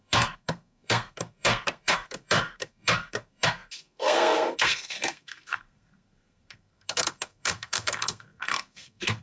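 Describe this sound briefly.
Small magnetic balls clicking sharply as they snap onto one another, often in quick runs of clicks. A few short rasping rushes come as rows of balls slide and roll against each other.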